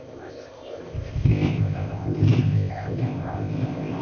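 Motor vehicle engine running close by, growing louder about a second in and then holding steady, over people's voices in a busy street.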